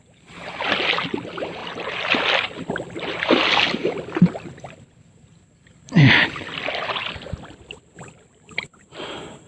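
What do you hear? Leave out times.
Legs wading through shallow pond water.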